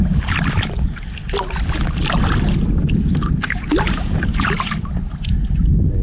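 Kayak paddling on calm water: the paddle blades dip, splash and drip in an uneven rhythm of strokes, over a steady low rumble of wind on the bow-mounted camera's microphone.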